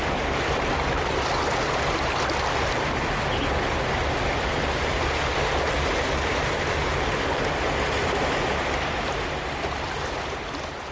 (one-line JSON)
{"title": "花瓶岩, Hsiao Liouciou Island - Waves and tides", "date": "2014-11-02 06:51:00", "description": "Waves and tides, Birds singing\nZoom H2n MS+XY", "latitude": "22.36", "longitude": "120.38", "altitude": "13", "timezone": "Asia/Taipei"}